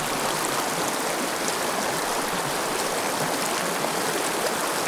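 Small high-mountain stream running: a steady, even rush of water.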